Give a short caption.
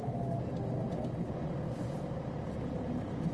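Caterpillar C13 inline-six diesel engine of a 2007 MCI D4500CL coach, heard from on board, running steadily.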